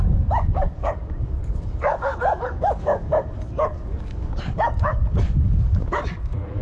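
Dog barking repeatedly in quick short barks, stopping about six seconds in.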